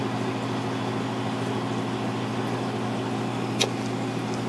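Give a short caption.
Steady low electrical hum over a constant hiss from running reef-aquarium equipment.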